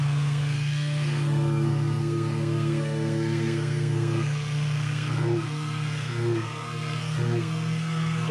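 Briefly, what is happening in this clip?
Air-driven (pneumatic) sander running with coarse 60–80 grit paper against teak gunwale wood, a steady mechanical hum under a gritty hiss.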